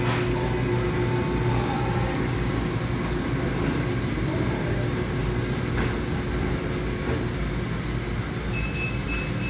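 Steady low hum of running machinery, with a few short high beeps near the end.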